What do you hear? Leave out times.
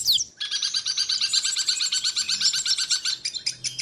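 Songbirds singing in a dense, almost unbroken stream of rapid chirps, trills and whistles, several songs overlapping. This is a compiled masteran recording, the kind played to caged songbirds so they learn new phrases.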